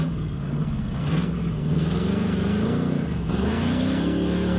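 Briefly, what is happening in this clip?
TJ Jeep Wrangler's carbureted engine revving up and down in repeated surges under load as it crawls up a rocky ledge, with several brief sharp noises along the way.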